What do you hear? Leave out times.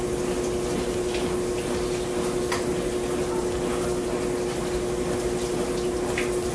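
Kitchen faucet running steadily into a stainless sink while a head of cauliflower is rinsed under the stream, with a steady hum under the water and a few small handling clicks.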